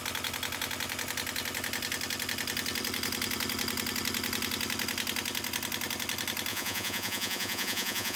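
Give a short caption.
Small inboard marine diesel engine being started.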